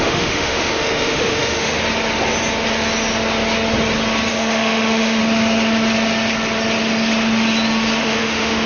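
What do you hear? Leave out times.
Hydraulic waste-paper baling line running: a steady machine drone with a constant low hum over noise, from the baler's hydraulic power unit and its feed conveyor.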